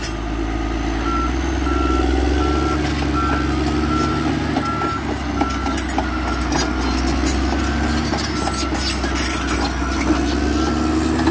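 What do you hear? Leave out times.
Caterpillar D7R crawler dozer's diesel engine running under load, its pitch shifting several times as it works, with clanks and rattles from the tracks and stones.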